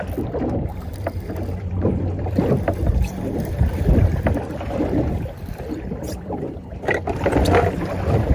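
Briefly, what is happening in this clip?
Wind buffeting the microphone and sea water slapping against a small fibreglass boat's hull, with a low steady hum that fades in and out.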